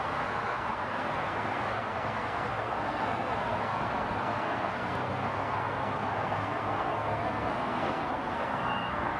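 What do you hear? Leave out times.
Steady jet engine noise from an El Al Boeing 787 Dreamliner taxiing at low power.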